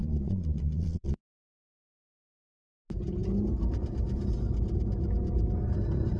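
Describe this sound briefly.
Car engine and road noise heard from inside a slowly moving car, with a steady rumble and an engine note that drifts gently up and down.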